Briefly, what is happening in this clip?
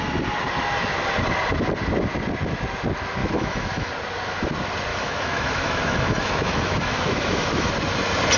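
Tri-Rail commuter train running past on the tracks with a steady rumble, sounding its horn.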